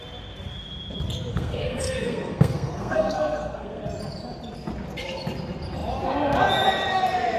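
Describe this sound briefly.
Volleyball rally in a gym with a hardwood floor: sharp slaps of the ball being hit.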